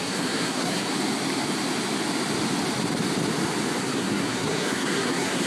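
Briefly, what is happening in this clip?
Surf breaking on a sandy beach, a steady rushing wash, mixed with wind buffeting the microphone.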